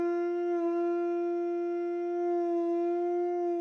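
A hand-held horn blown by a man, sounding one long, loud note that holds steady in pitch and is rich in overtones.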